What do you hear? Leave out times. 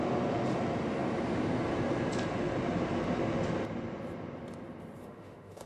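A passing train rumbling steadily.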